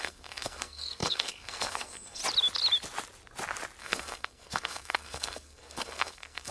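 Footsteps walking outdoors, an irregular run of soft steps about two or three a second, with birds chirping briefly about a second and two seconds in.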